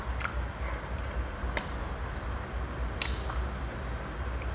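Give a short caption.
Crickets chirping steadily over a low, steady rumble. A handful of sharp clicks and smacks come at uneven intervals as roast chicken is torn apart and eaten by hand.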